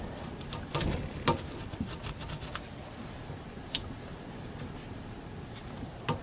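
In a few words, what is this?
rag rubbing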